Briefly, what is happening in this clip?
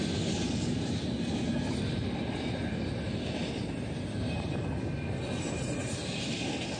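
Freight train rolling past at track side: a steady rumble of wheels on rail, with a faint high wheel squeal above it.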